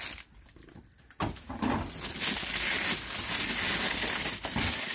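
Plastic bag crinkling as a hard case wrapped in it is handled, starting about one and a half seconds in after a brief lull.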